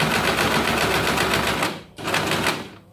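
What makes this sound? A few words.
sewing machine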